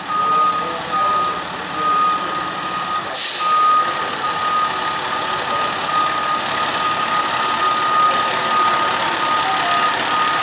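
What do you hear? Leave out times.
Fire engine backing up, its reversing alarm beeping steadily over the running engine.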